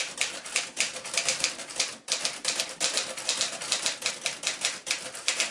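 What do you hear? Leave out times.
1939 Royal Aristocrat portable typewriter being typed on at a brisk pace: a fast, uneven run of sharp key and typebar strikes.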